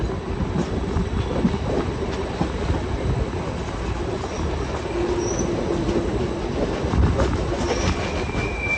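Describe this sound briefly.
Passenger train rolling slowly out of a station, its carriage wheels rumbling and clicking over rail joints and switches.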